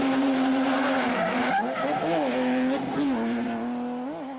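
A car engine held at high revs with tyres squealing, its pitch rising and falling a few times in the middle, then fading out at the end.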